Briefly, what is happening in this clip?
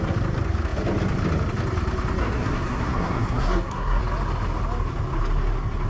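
Motor scooter running steadily along a road, with wind rushing over the microphone.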